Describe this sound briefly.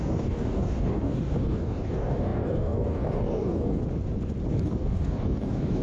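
Loud wind buffeting the microphone of a camera on a galloping rider, with the drumming of horses' hooves underneath.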